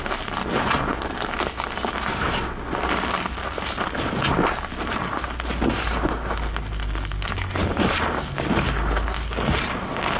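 Hands crumbling dyed cornstarch chunks and pressing into loose cornstarch powder: soft, steady crunching and crackling, with a few sharper crisp snaps as chunks break.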